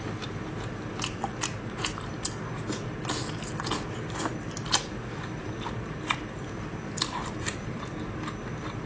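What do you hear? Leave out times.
Close-miked eating of whole small octopus in chili sauce: wet biting, chewing and lip smacks, with many sharp clicks scattered throughout over a low steady hum.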